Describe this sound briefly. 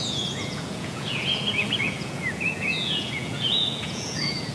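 Songbirds singing in a spring wetland: several birds' songs and chirps overlap continuously, with short repeated phrases. A low, steady hum lies underneath.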